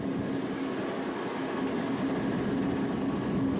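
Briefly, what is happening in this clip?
A train running behind a MÁV M43 diesel-hydraulic locomotive: continuous wheel-on-rail rumble with a constant low engine hum.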